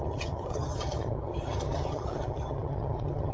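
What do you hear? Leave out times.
Steady low hum of a car cabin, with faint chewing and small clicks and rustles of eating chicken nuggets.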